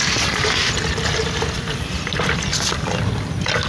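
Diesel running in a steady stream from a jerrycan's tap into a plastic measuring jug: a faint pouring trickle.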